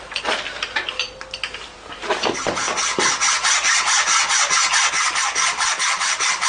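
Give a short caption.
Metal clinks and scrapes as a rotary lawnmower's blade is worked loose with a ratchet wrench and the steel mower deck is handled.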